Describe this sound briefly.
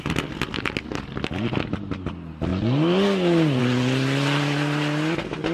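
Rally cars on a snowy special stage, one after another, engines revving hard with the pitch repeatedly climbing and dropping through gear changes and lifts, along with bursts of hissing noise from tyres and thrown snow.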